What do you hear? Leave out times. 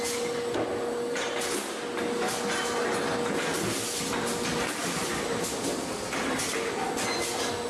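Schäfer & Flottmann packaging machine running: a steady mechanical hum with a constant mid-pitched tone, broken by frequent sharp clacks and knocks of its moving parts as it cycles.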